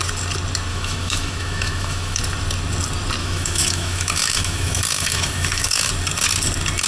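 Cordless drill driving washer-head screws into foam backer board: faint clicks at first, then from about four seconds in a run of short rasping bursts, about two a second.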